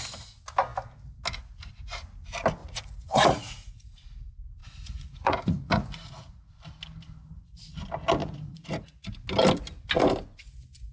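Scattered knocks and clunks, about a dozen at uneven intervals, as a Rancho Quicklift front strut assembly is worked up into a pickup's wheel well and bumps against the suspension parts.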